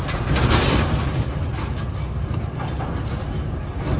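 Low, steady vehicle rumble, with a few light ticks in the second half.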